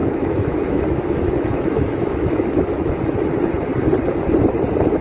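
Steady rumble of a vehicle travelling along a road, with an uneven low buffeting.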